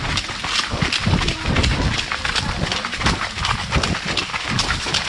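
Hooves of a ridden horse striking a gravel trail at a brisk pace: a steady run of low thuds with sharp crunching clicks of gravel.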